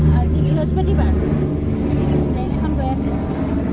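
A woman talking, with a steady low hum underneath.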